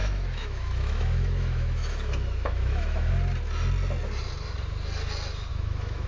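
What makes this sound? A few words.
engine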